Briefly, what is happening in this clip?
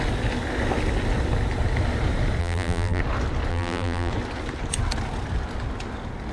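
Wind buffeting the microphone over the steady rumble of a 2018 Trek Fuel EX 7 mountain bike rolling along grass and dirt singletrack.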